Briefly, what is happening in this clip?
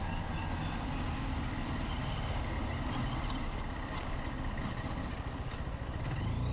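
Junak motorcycle running at a steady road speed, its engine mixed with wind rush.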